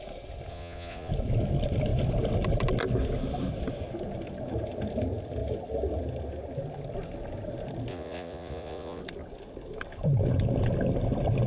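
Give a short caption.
Scuba breathing heard underwater: exhaled bubbles from a diver's regulator rumbling and gurgling in irregular surges.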